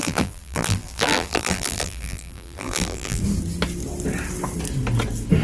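Car key and its key ring jangling and clicking as the key is pushed into the ignition lock and turned, a quick run of sharp clicks with one louder click near the middle. A low steady hum sets in about three and a half seconds in.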